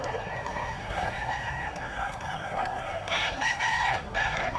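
Many roosters crowing and chickens clucking over one another, with a louder crow about three and a half seconds in.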